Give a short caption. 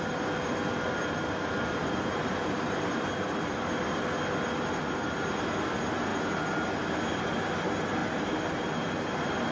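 A 3200 mm copy-paper machine running in production: a loud, steady industrial din of its rolls, drives and dryer section, with several high, steady whines over a constant rumble.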